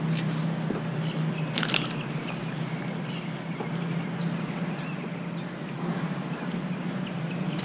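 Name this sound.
outdoor ambience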